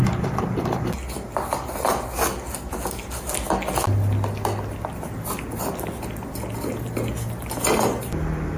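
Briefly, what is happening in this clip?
A cat eating from a bowl.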